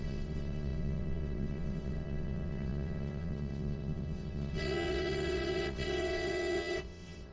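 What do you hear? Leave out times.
Low, steady rumble of a vehicle driving over a rough, potholed road.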